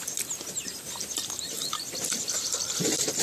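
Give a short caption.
Close-miked mukbang eating sounds: chewing, lip smacks and sharp little mouth clicks as rice and fish curry are eaten by hand, faint and intermittent. Small birds chirp in the background.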